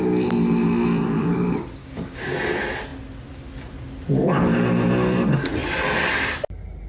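A domestic tabby cat growling low, breaking into a short hiss about two and a half seconds in. It growls again more loudly about a second later and ends on a longer hiss.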